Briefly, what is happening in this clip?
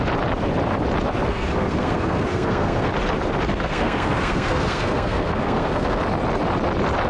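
Steady, loud wind rushing over the microphone of a riding motorcycle, with vehicle running noise beneath it.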